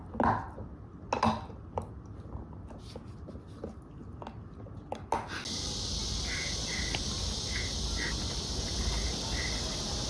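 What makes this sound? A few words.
dog chewing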